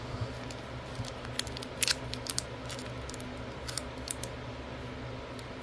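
Small crisp clicks and crinkles of miniature plastic toy food and a cellophane-wrapped toy lollipop handled in the fingers, coming in a cluster about two seconds in and again about four seconds in, over a steady low hum.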